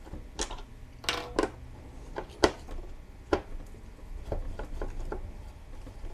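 A handful of faint, scattered clicks and ticks from a screwdriver backing out the screws from the back of a Fluke 179 multimeter's plastic case.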